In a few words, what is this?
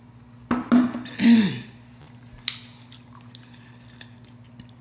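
mouth sounds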